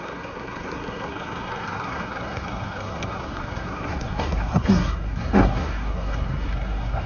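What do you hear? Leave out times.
Toyota Fortuner SUV's engine pulling the car through deep loose soil.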